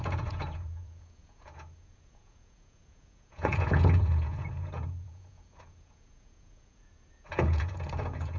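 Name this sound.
bird bathing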